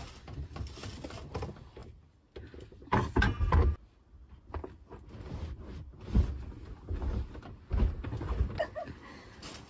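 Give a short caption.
Caravan dinette being made into a bed: the slatted base pulled out and backrest cushions shifted and laid across it, with scattered knocks and soft thumps.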